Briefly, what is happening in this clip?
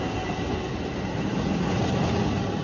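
Long Island Rail Road electric multiple-unit train pulling out of the station. Its motor whine rises in pitch as it accelerates, over the rumble of its wheels. The sound fades as the train leaves.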